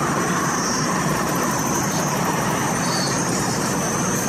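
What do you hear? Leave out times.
Steady outdoor background noise: a low, even rumble with faint, short high-pitched chirps above it.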